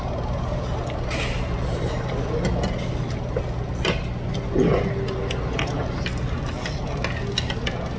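Metal chopsticks and spoon clicking and scraping against bowls and a plate while eating, with a sharper clink about three and a half seconds in, over a steady low room hum.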